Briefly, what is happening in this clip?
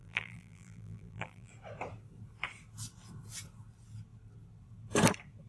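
Chalk writing on a blackboard: irregular sharp taps and short scrapes as the chalk strikes and drags across the board.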